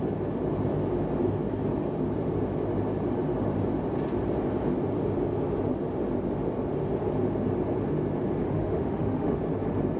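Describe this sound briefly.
Cabin noise of a de Havilland Canada Dash 8-100's twin turboprop engines and propellers: a steady drone with a low hum.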